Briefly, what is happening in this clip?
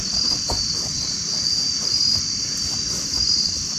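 Steady evening chorus of crickets, an unbroken high trill, over a low rumble. A handful of short, sharp thumps stand out, the soccer ball being kicked.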